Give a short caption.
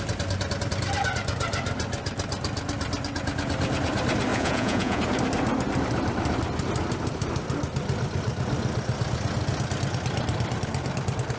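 Vintage tractor engine running steadily, with a rapid, even firing beat.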